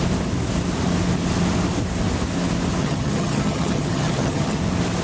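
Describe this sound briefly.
Motorboat engine running at a steady drone while towing a water skier, with wind buffeting the microphone and water rushing past.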